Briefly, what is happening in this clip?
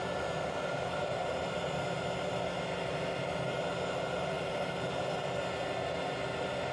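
Small 220 V, 300 W hot air gun for heat-shrink tubing switching on.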